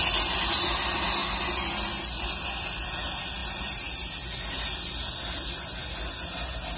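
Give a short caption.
CNC gantry plasma torch cutting steel plate: a loud, steady high-pitched hiss and squeal of the plasma arc.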